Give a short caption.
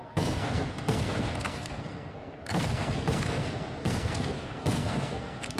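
Daytime fireworks.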